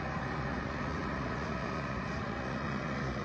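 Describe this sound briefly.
Claas Lexion 660 combine harvester's diesel engine and machinery running steadily as it drives across the field, an even, continuous sound with no breaks.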